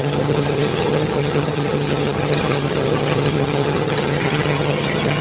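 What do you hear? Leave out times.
Mahindra Yuvo tractor's diesel engine running steadily under load as it hauls a heavily loaded trailer.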